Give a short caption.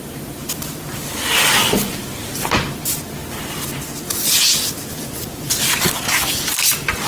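Pages of a spiral-bound sketchbook being turned and handled: a few soft paper swishes and some sharp clicks.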